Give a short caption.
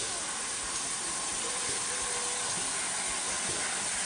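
GWR 'Modified Hall' steam locomotive No. 6960 standing at the platform and letting off steam.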